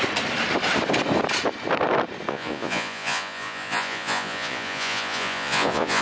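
Freight train of open wagons rolling past behind an electric locomotive: a steady rumble of wheels on rail with many irregular sharp clicks and clacks as the wheels cross rail joints.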